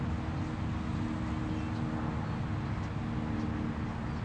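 Steady low background rumble with a faint hum, like distant road traffic.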